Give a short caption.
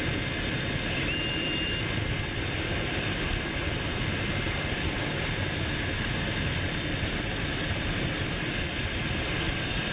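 AgustaWestland EH-101 Merlin helicopter in a steady hover, its turbine engines and rotor running loudly as heard from inside the cabin at the open door.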